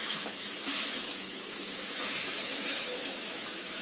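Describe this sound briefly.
Freshly added shredded cabbage sizzling in a hot metal kadhai with cooked chickpeas, stirred with a wooden spatula: a steady frying hiss that swells with each stir.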